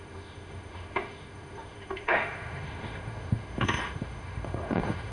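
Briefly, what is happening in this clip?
Scattered sharp clicks and knocks.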